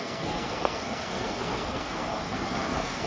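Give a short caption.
Heavy surf breaking and churning over rocks.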